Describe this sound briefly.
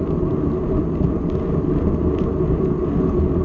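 Mountain bike rolling on a paved road: a steady hum from the knobby tyres over a rumble.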